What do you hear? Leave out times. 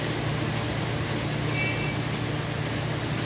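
Triumph 5QT flat-handle paper bag machine running in production, feeding kraft paper web through its rollers: a loud, steady mechanical din over a constant low hum.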